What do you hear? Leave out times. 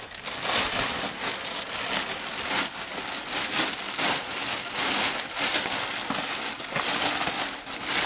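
Clear plastic bag crinkling and rustling continuously as it is cut open and a bulky nylon plate carrier is dragged out of it, with many short crackles.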